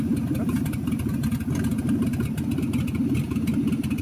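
Ford 302 V8 of a 1962 Comet idling steadily, heard close up in the engine bay.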